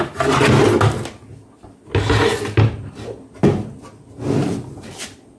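Handling noise from a UTL solar SMU (solar charge controller unit) being slid and turned over on a wooden tabletop with its cables dragging: four short bursts of scraping and rubbing, with a sharp knock about three and a half seconds in.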